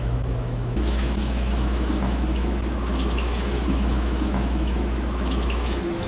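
Water running from a kitchen faucet into a sink while hands are washed under it. It starts suddenly about a second in, after a low steady hum, and stops shortly before the end.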